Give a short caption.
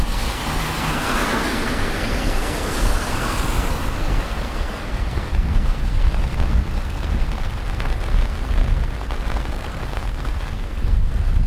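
Strong gusty storm wind buffeting the microphone in a constant low rumble, over a steady hiss of rain and wet pavement.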